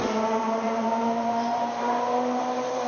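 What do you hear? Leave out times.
Rally car engine accelerating hard up a mountain road. It rises in pitch again and again, each climb cut short by a gear change, as the car drives away up the hill.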